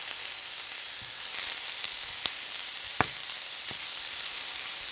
Sound effects > Objects / House appliances
Sizzling food 04
Kitchen cooking sound recorded in stereo.